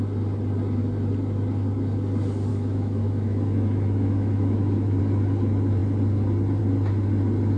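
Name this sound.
dishwasher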